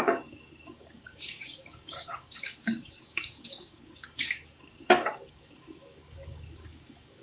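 Kitchen tap water splashing into a clear plastic bowl in the sink, in uneven gushes for a few seconds, then running more softly. A sharp knock comes at the very start and another about four and a half seconds in.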